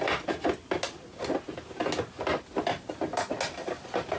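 Irregular clicks and taps of hard plastic storage pieces being handled as a topper is worked onto an open storage box.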